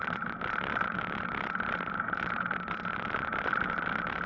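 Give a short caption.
Steady ride noise from an e-bike rolling along a tarmac cycle path: a constant rushing of tyres and air, with an even steady hum running underneath.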